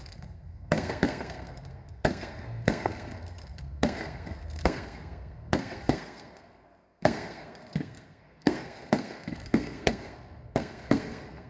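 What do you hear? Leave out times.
Aerial fireworks shells bursting overhead in a long series of sharp bangs, each trailing off in an echo.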